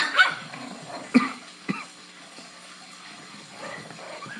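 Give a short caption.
Bichon Frise puppies yapping during play.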